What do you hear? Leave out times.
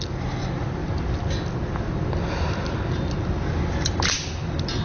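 Self-adjusting wire strippers clamping and snapping as they strip the insulation off a car wire.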